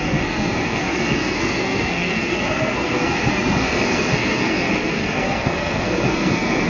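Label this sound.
train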